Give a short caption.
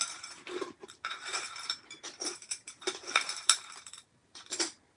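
Loose metal and rhinestone costume jewelry clinking and rattling as it is picked through and handled, in short irregular clusters with brief pauses.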